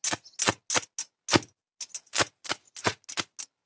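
Electric welding arc from a homemade mains-powered welder crackling in short, sharp, irregular pops, about a dozen, as the welding rod is struck against a steel strip and the arc catches and breaks again.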